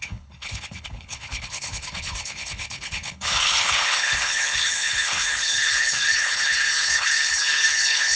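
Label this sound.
spray can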